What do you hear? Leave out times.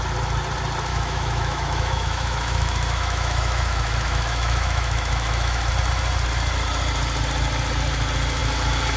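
Peugeot 406 petrol engine idling steadily, warmed up to normal operating temperature while fresh coolant circulates.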